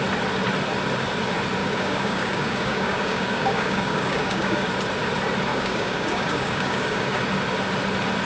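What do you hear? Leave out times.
Steady hum and hiss of the stove running under a pot of tteokbokki left to simmer, with a few faint ticks from the bubbling sauce.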